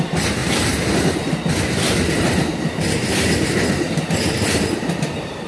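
Amtrak passenger cars rolling past close by: a steady rumble of steel wheels on rail with repeated clacks, easing off near the end as the tail of the train goes by.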